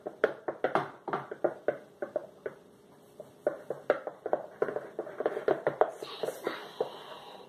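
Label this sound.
spoon stirring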